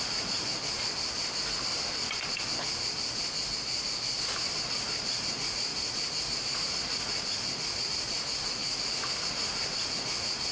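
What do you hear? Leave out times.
A steady, high-pitched insect chorus chirring without a break.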